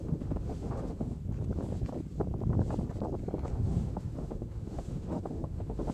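Wind buffeting the microphone outdoors, an uneven, gusty low rumble.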